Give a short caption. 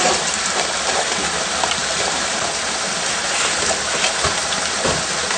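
Steady rushing hiss of outdoor background noise, with a few faint, sharp knocks of an ice axe and crampons striking the frozen waterfall's ice.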